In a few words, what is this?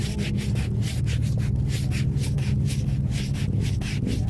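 hand rubbing tire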